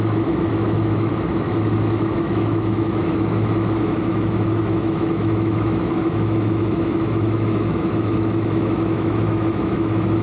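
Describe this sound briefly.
Boeing 747-400 cabin noise on the ground.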